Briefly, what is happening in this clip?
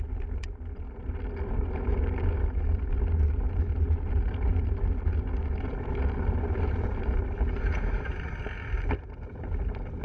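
Steady wind rumble on the microphone while riding a single-speed cyclocross bike.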